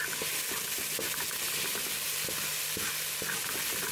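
Chopped onions, garlic and tomatoes sizzling in a metal pot as curry powder is stirred in. The spoon scrapes and clicks against the pot over a steady frying hiss, which grows louder about half a second in.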